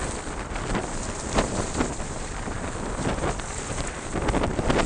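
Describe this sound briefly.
Wind buffeting the microphone of a camera carried by a skier running downhill, with repeated swishes of ski edges scraping the snow on the turns.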